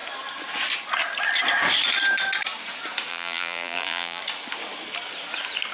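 Scattered clinks and taps of spoons, cups and ceramic dishes on a wooden table during a meal, with a louder clatter about one and a half seconds in.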